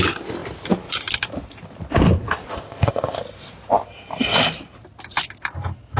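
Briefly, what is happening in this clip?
Thumps and clicks of people getting into a Lamborghini Huracán EVO: car-door and cabin handling noises.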